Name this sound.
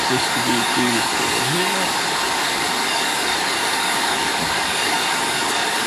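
server fans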